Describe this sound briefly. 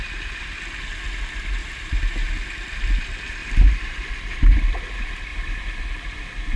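Shallow stream trickling and burbling steadily over rocks and riffles, with irregular low thumps on the microphone throughout.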